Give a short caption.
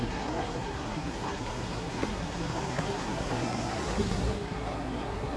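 Wind rumbling steadily on the microphone over water, with small scattered splashes and drips from paddle strokes beside a stand-up paddleboard.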